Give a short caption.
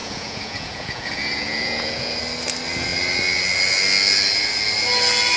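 Aircraft flying overhead, a steady engine noise that grows gradually louder, with slowly rising tones.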